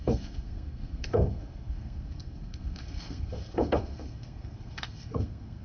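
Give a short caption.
Irregular metal clicks and knocks from a brake caliper piston compressor tool being twisted against a 2015 Chevy Silverado's brake caliper.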